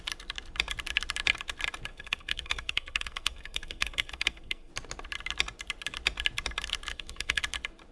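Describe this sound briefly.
Continuous fast typing on a custom 60% mechanical keyboard: lubed and filmed Gateron Black Ink linear switches on a 3D-printed PLA plate in a Tofu60 tray-mount case, with PBT keycaps, broken by a few short pauses. A metallic ping rides over the keystrokes, which the builder puts down to the case's middle standoff rather than the plate.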